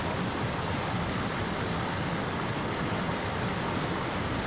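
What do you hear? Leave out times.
Mountain stream rushing over rocks close by, a steady, even wash of water.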